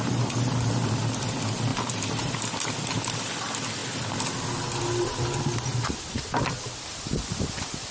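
E-bike rolling along a dirt trail: tyre and wind noise that dies away as the bike slows, followed by several sharp knocks and rattles, one louder than the rest, about two-thirds of the way in.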